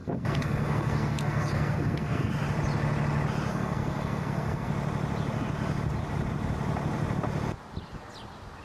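A vehicle engine idling with a steady low hum. It stops abruptly about seven and a half seconds in, leaving quieter outdoor background.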